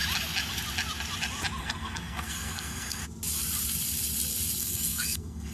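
Shallow surf splashing over a small child, with a sharp splash right at the start. About three seconds in, this gives way to the steady hiss of splash-pad fountain jets spraying water, which cuts off abruptly near the end.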